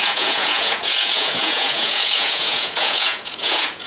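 Harsh rubbing, rasping noise in long rough strokes with a couple of brief breaks near the end, and no whine of a running fan.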